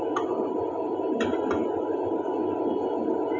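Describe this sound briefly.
Dishes clinking and knocking as they are set into a wire dish-drying rack: about ten sharp, irregular clinks.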